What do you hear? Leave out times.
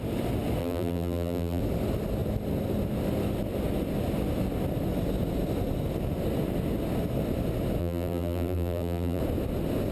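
Quad bike engine running steadily while riding along the road at cruising speed, mixed with a dense low rumble of wind and road noise on the onboard camera's microphone.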